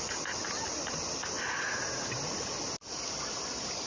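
Shallow river running steadily over stones, with a few faint small splashes from wading feet. The sound drops out briefly about three seconds in.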